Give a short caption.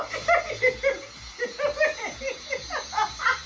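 Women laughing hard in quick runs of bursts.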